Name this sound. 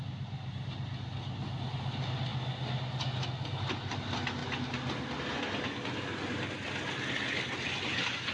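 train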